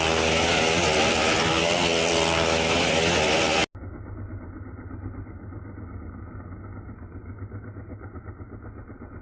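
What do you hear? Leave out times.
Motorcycle engine racing around the vertical wooden wall of a well-of-death drum.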